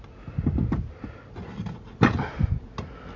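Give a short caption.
A few sharp knocks and clinks as a stainless steel pot with a glass lid is gripped with a cloth and lifted off a wooden shelf.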